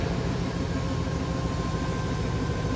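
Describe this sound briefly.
Diesel-electric locomotive running at a steady low idle.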